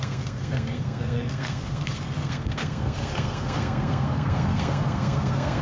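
Road traffic on a busy street, a steady low rumble with vehicle noise building over the last couple of seconds. Paper wrapper crinkles and rustles come in short clicks around the middle.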